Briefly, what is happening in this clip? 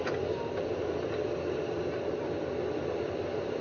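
JCB 3DX Super backhoe loader's diesel engine running steadily under hydraulic load as the backhoe arm works, its pitch dipping briefly now and then. Scattered sharp knocks of the bucket against the logs.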